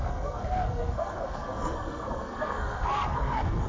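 Babble of many people talking at once, several voices overlapping, over a steady low rumble.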